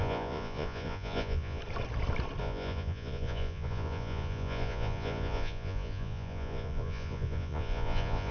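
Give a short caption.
Wind buffeting the microphone and water splashing against the hull of a small fishing boat, with scattered light knocks and clicks.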